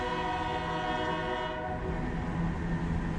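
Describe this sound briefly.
Empty coal train rolling past, a steady rumble of steel wheels on the rails under the empty coal cars.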